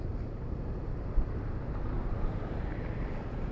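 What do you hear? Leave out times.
Motorcycle riding in city traffic.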